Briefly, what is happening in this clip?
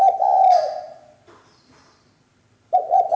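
Female spotted dove cooing.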